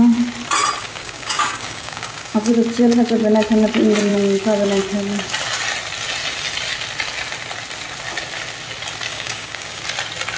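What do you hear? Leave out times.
Chow mein noodles with onion stir-frying in a pan: steady sizzling with the scrape and clink of a fork turning them.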